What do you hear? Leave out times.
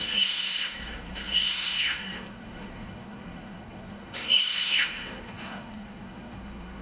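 Handheld fiber laser welder welding 2.5 mm stainless steel: three short tack welds.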